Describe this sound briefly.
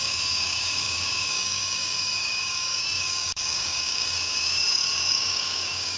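Small electric coaxial RC helicopter (Odyssey 333 Typhoon) in flight: a steady high-pitched whine of its motors and rotors.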